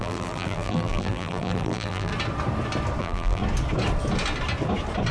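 DOTTO road train running over the ground, with a steady low rumble and repeated knocks and rattles about twice a second.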